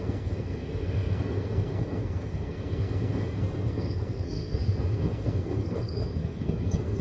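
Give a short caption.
Maharajas' Express passenger coaches rolling past at close range: a steady rumble of wheels on the rails.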